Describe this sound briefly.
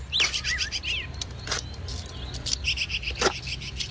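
Small birds chirping on and off, with scattered clicks and taps of a cardboard toy box being handled and opened, over a steady low rumble.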